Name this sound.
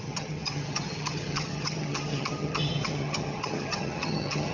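horse hooves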